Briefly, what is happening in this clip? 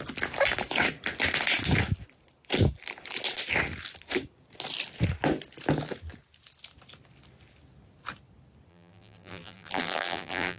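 Glossy slime being stretched, folded and squeezed by hand, giving sticky crackling, tearing and popping sounds in irregular bursts.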